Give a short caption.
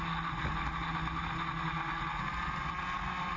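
Comer cadet kart's two-stroke engine heard from on board at racing speed.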